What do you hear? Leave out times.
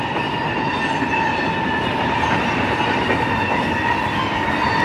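Double-stack intermodal freight cars rolling past on steel rails: a steady rumble and rattle of wheels, with a sustained high-pitched squeal of wheels against the rail.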